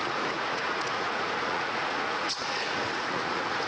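A steady, loud hiss-like noise, with one sharp click about two and a half seconds in.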